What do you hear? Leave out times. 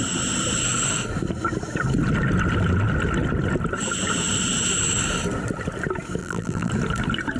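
Scuba regulator breathing underwater, heard at the diver's own mouth.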